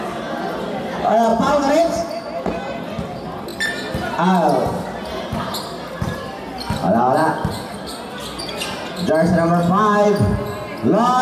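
A basketball bouncing on the court during live play, a scattering of short knocks, with several drawn-out, sliding shouted calls from a voice every few seconds over it.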